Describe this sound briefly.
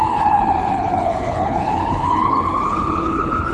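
Fire engine pulling away with its engine running.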